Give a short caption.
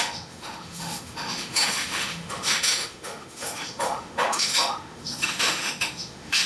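Hard tiles clinking and clattering as they are picked up and stacked by hand, in irregular runs of sharp clacks throughout.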